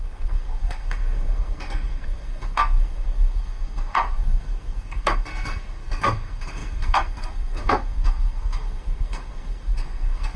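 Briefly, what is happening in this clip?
Paintball markers firing.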